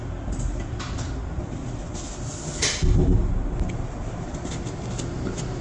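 Small gears and pins from a disassembled impact wrench being handled on a workbench: faint clicks and rustling, with one dull thump about halfway through.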